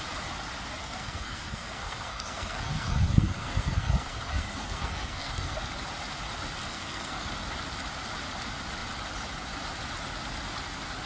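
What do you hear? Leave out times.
Dolphin robotic pool cleaner working underwater, its pump outlet jetting water up through the surface in a steady splashing gush. A few low bumps break in.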